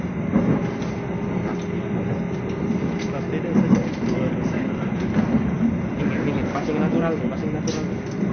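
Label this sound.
train horn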